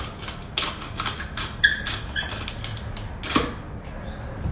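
Hand-twisted pepper mill grinding peppercorns into a food processor bowl: a run of irregular gritty clicks that stops about three and a half seconds in.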